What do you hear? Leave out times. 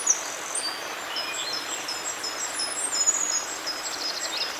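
Forest ambience: birds singing over the steady noise of falling water from a waterfall.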